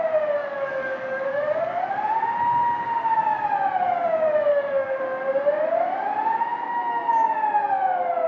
Rue de Bernex, Bernex, Suisse - Swiss Alarm sirens Test
Test des sirènes d'alarme dans toute la Suisse le premier mercredi de février.
Test of alarm sirens throughout Switzerland on the first Wednesday of February.
Rec: Zoom F2n + proceed